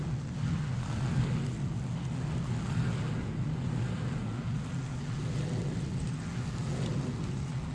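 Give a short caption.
String trimmer running steadily while its spinning line cuts grass along a concrete driveway.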